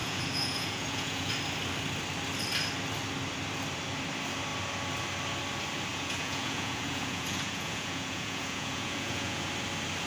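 Komatsu hydraulic excavator's diesel engine running steadily as it works its arm, mixed with passing road traffic; a brief louder swell near the end as a motorbike goes by.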